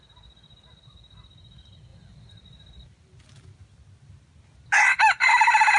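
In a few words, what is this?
rooster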